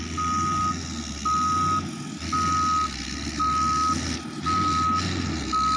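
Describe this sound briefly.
Caterpillar motor grader reversing.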